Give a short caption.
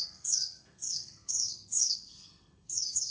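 Female pleci (white-eye) calling noisily: rapid clusters of thin, high, downward-slurred notes.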